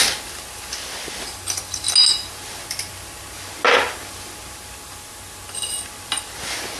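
Hand tools and small steel parts clinking as the 11 mm bolts holding the guide sleeve in a manual transmission's bell housing are undone: three sharp metallic clinks about two seconds apart, the middle one ringing briefly, then a few faint ticks near the end.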